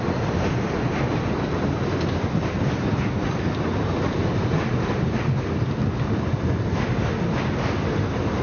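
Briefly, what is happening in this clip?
Budd-built R32 New York City Subway train passing close by, its steel wheels running on the rails in a loud, steady rumble.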